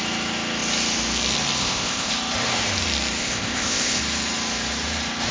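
Carpet-cleaning extraction machine running with a steady drone, while the extraction wand sprays and sucks water through the carpet, its hiss swelling and fading several times.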